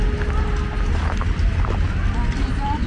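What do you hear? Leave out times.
Footsteps walking on a gravel park path, with distant voices over a steady low rumble.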